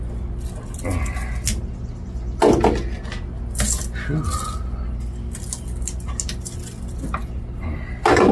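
Scattered metal clinks and knocks from handling tools and scrap motor parts. A sharp knock comes about a third of the way in and a lighter one a second later, then a short clatter of several near the end.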